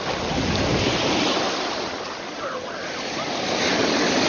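Surf washing onto a sandy beach, the noise of the waves swelling twice, about one and a half seconds in and again near the end.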